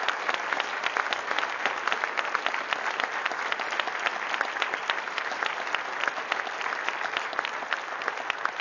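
Large audience clapping steadily, tapering off a little near the end.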